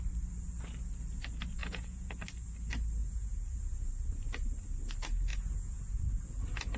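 Small twig fire crackling, with scattered sharp clicks as plastic water bottles are handled and pierced with a hot metal skewer. A steady high-pitched insect drone runs underneath.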